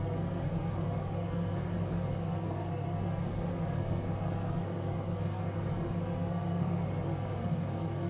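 Steady low mechanical hum with a droning tone that does not change.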